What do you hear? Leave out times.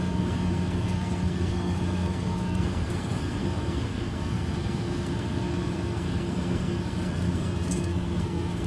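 Mercedes-Benz Citaro C2 LE Ü city bus with its OM 936 hLA turbocharged six-cylinder diesel idling steadily while the bus stands still, with a few faint high ticks.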